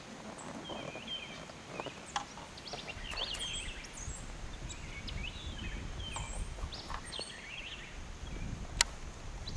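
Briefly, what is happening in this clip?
Birds chirping and calling in many short notes throughout, over a low wind rumble and light water sloshing around a kayak.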